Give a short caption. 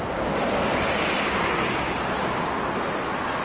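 Road traffic passing close by.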